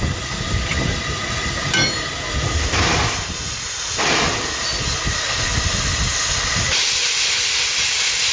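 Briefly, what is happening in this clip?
Two small steam tank locomotives, D 140 and F 13 'Peveril', working a double-headed train.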